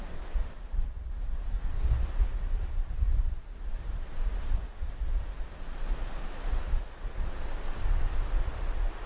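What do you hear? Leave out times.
Steady rush of falling water from a waterfall.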